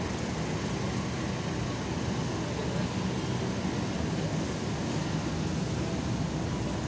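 Long-distance passenger train pulling out of the station, a steady rumble of wheels and running gear rolling on the rails.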